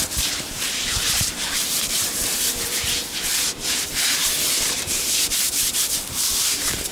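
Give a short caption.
Satin-gloved fingers rubbing and brushing over a camera lens.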